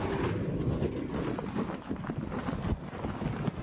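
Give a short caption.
Heavy diesel machinery running steadily while broken stone clatters and slides out of a tipped dump truck bed, with many small knocks of rock on rock.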